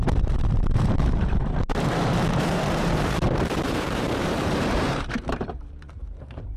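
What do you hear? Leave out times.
A car ploughing off a snowy road into a snowbank, heard from inside the cabin: road and engine rumble.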